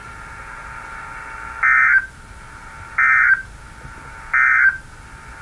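NOAA Weather Radio sending its Emergency Alert System end-of-message code: three short, identical bursts of warbling data tone, about a second and a half apart, over faint receiver hiss.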